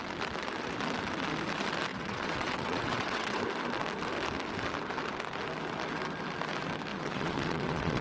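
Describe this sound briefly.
Heavy rain falling hard, a dense, steady hiss.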